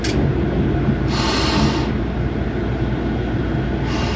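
A person breathing close to the microphone: two long breaths, one about a second in and one near the end, over a steady low rumble.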